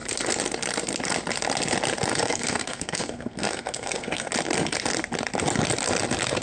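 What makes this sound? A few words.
plastic bag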